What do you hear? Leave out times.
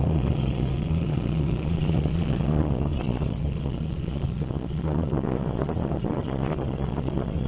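Motor vehicle engine running with a steady hum at cruising speed, under wind and road noise.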